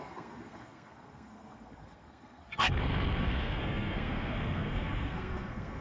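Street traffic, then a sharp click about two and a half seconds in and a sudden loud rushing noise that stays loud, as a double-decker bus passes close to the phone and overloads its microphone.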